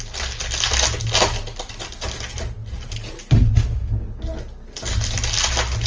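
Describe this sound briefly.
Plastic trading card pack wrappers being torn open and crinkled, in several bouts of rustling with sharp knocks between them.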